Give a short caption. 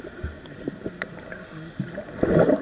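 Muffled underwater sound from an action camera's waterproof housing held underwater: irregular dull knocks and water sloshing as swimmers move around it.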